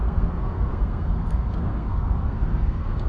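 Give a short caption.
Steady low rumble of city traffic, with a few faint sharp clicks from a cat eating out of a metal dish.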